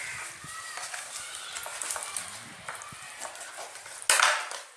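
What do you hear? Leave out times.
A kitchen knife scoring raw chicken leg pieces on a steel plate: irregular small clicks and scrapes of the blade against the metal.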